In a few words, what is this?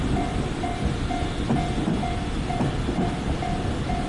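crossing bell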